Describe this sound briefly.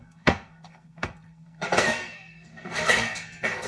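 Kitchenware being handled.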